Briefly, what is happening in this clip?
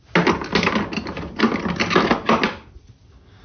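Scattered light clicks and clatters of hand tools and small parts being handled while a Traxxas Slash 4x4 RC truck is taken apart.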